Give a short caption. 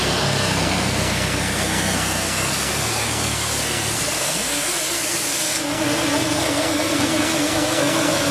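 Steady machinery drone with a hiss of air.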